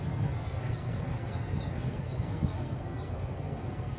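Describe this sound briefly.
Small birds chirping again and again over a low, steady rumble that slowly grows fainter.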